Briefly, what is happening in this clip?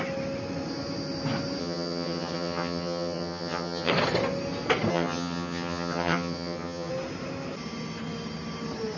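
JCB 3DX backhoe loader's diesel engine running under hydraulic load.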